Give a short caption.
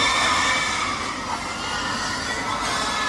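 A crowd of young pigs, about two months old, squealing over and over as they jostle for feed at a crowded feeder, with a few louder, sharper squeals now and then.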